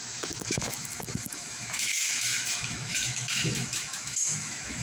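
Light plastic clicks and taps from handling a spring-powered airsoft M4A1 rifle while loading a BB: a quick run of clicks about half a second in, a short hiss about two seconds in, then a few scattered clicks, the sharpest just after four seconds.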